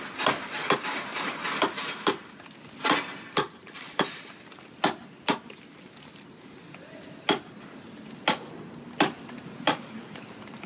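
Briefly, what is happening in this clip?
Mason's mallet striking a steel chisel into sandstone, dressing a quoin to a stugged tool finish.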